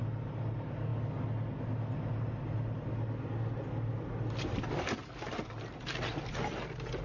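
Semi-truck's diesel engine running with a steady low hum inside the cab as it rolls slowly. About four and a half seconds in, a burst of clattering knocks and bangs as an overhead cab cabinet pops open and a portable CB radio falls out.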